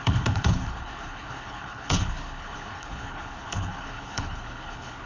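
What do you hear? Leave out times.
Computer keyboard keystrokes.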